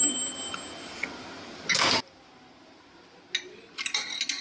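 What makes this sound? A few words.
microwave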